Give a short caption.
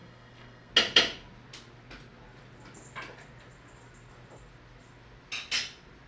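A spoon clinking against a metal bowl as lumpia filling is scooped out.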